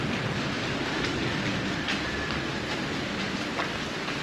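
Steady rain falling on a corrugated metal roof, a continuous hiss with scattered sharp ticks from drops.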